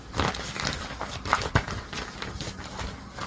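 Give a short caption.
Brown-paper mailing bag crinkling and rustling as it is handled and turned over, in a run of irregular crackles.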